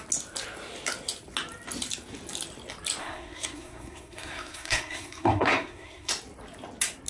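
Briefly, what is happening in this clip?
Close-miked chewing of tough buffalo meat: irregular wet smacks and clicks of the mouth.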